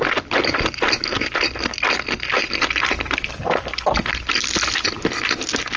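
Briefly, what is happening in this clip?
Wooden spoon stirring and scraping rice mixed with crab meat inside a king crab's shell, close-miked: dense crackly scraping and small clicks as the spoon works against the hard shell.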